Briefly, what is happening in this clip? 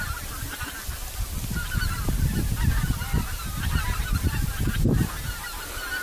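A flock of wild geese calling overhead in flight, a continuous chorus of many overlapping honks. Low rumbling thumps of wind and camera movement run underneath.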